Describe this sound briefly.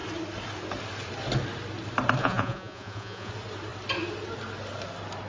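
Wooden spoon stirring and scraping tomatoes and onions in a stainless steel kadai, knocking against the pan, over a light sizzle of frying.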